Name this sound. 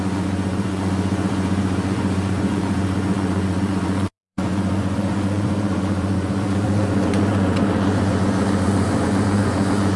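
washing machine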